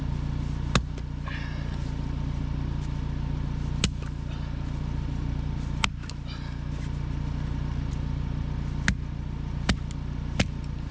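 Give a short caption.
Hatchet splitting a round of firewood into kindling.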